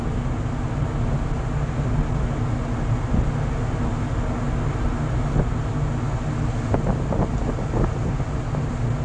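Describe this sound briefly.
Steady low rumble and hum of a ship's engines underway, mixed with wind buffeting the microphone and the rush of the sea, with a few brief gusts.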